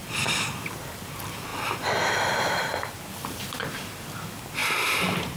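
A woman sniffling and breathing heavily as she cries: three short, faint breaths, about half a second in, around two seconds in and near the end.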